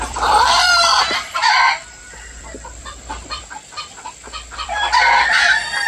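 Game roosters crowing, two crows in all: one starting just under half a second in, the other about four and a half seconds in.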